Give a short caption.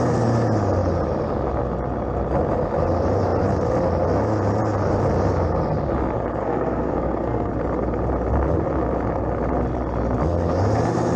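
A string trimmer's engine running at working speed, its pitch easing off and revving back up several times as the line cuts grass along a path edge.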